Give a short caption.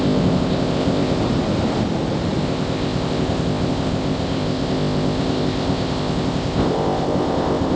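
River water rushing over rocks and through riffles, a steady, loud rush of noise with no breaks.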